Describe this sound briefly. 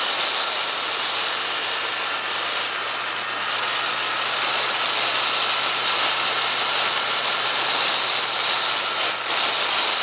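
A Yamaha XJ6S's inline-four engine running as the motorcycle rides along, under heavy wind rush over a bike-mounted camera.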